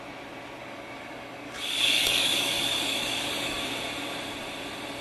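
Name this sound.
TIG welder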